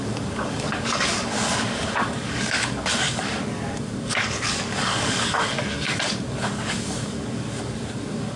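Paper pages of a printed photo zine being handled and turned: a string of short, crisp rustles and flicks over faint room tone, dying down near the end.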